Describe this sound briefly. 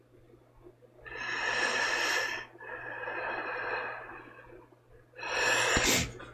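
A man breathing audibly near the microphone.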